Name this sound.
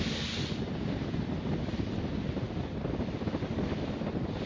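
wind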